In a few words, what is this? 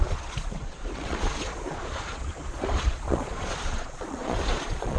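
kayak paddle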